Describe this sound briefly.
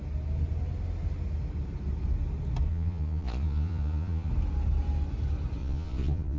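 Car engine and tyre rumble heard from inside the cabin as the car pulls away and drives off: a steady low rumble with a faint engine hum above it.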